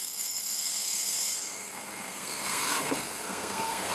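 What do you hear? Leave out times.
CNC lathe boring the inside of a turning brass bushing.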